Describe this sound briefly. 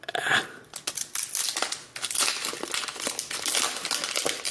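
Foil Pokémon booster pack crinkling and crackling as it is torn open and spread in the hands.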